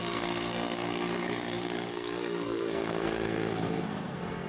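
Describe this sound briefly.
Road traffic of heavy container trucks and motorbikes passing.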